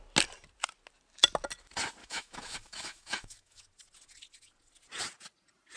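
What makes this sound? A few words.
wood chopping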